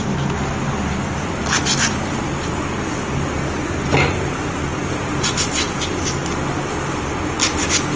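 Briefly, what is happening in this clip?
Scattered light clicks and knocks, a few at a time, as a knife scores tomatoes and the tomatoes are set into a stainless steel pot, over a steady low hum.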